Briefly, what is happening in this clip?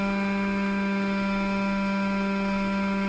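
Electric motor and propeller of a Lanyu FPV Ranger RC plane running at steady throttle in flight, heard close up from on board; a loud tone with many overtones holding one even pitch throughout.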